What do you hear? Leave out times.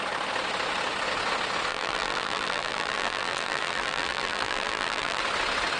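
Scania R560's V8 diesel engine idling steadily.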